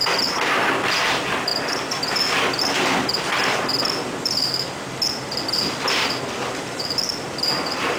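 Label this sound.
cricket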